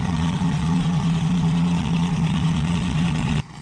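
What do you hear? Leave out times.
Drag race car engines running steadily at idle while staging.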